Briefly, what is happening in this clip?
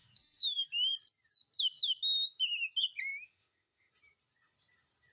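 Male oriental magpie-robin singing.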